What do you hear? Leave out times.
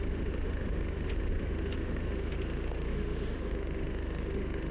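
The Mercedes-Benz 2.0-litre engine of a homemade tractor-mounted backhoe running steadily while the backhoe digs.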